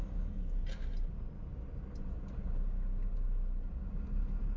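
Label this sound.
truck engine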